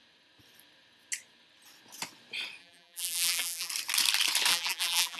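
A few light clicks, then, about two and a half seconds in, loud continuous crinkling and rustling of takeout food packaging being unwrapped and handled.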